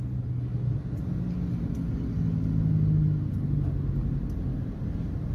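Water dispenser tap running water into a glass, heard mostly as a steady low rumble that swells a little about two and a half seconds in.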